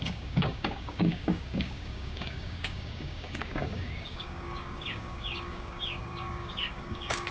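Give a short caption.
A small sunfish flopping on weathered wooden dock boards.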